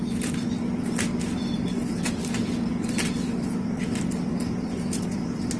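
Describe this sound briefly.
Knife chopping banana flower florets on a wooden cutting board.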